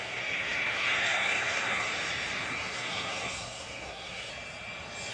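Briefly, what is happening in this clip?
Cessna 525 CitationJet's twin Williams FJ44 turbofans running at taxi power as the jet rolls along the runway.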